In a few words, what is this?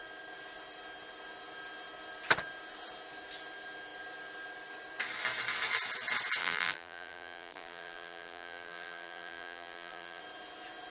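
welder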